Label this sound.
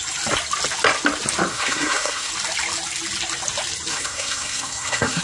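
water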